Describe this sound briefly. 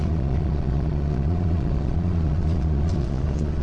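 Running sound of a KiHa 182-501 diesel railcar heard inside its passenger saloon: the car's high-output DML30HSJ diesel engine drones steadily under the floor over the rumble of the wheels on the track.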